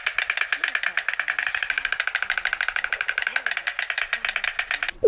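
White stork bill-clattering: a fast, dry, machine-gun rattle of the mandibles knocking together, stopping about four and a half seconds in. A lower, repeated animal call starts right after.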